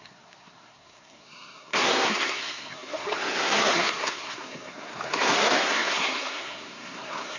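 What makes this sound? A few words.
waves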